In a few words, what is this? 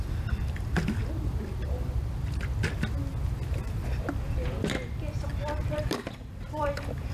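water bottle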